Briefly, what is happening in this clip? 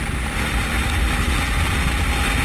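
Motorcycle riding at speed: the engine's drone under a heavy rush of wind on the microphone.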